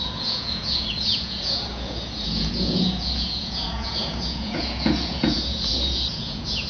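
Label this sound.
duckling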